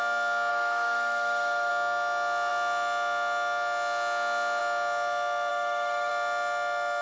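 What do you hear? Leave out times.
Federal Signal 2T22 dual-tone civil defense siren sounding a steady alert, its 10- and 12-port rotors holding a constant two-note chord at full speed.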